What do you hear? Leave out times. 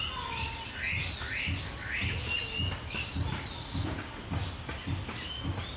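Small birds chirping and calling in the background, a steady run of short rising and falling chirps.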